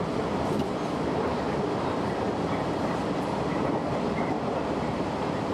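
Steady running noise of a KiHa 110 series diesel railcar at speed, heard from inside the passenger cabin.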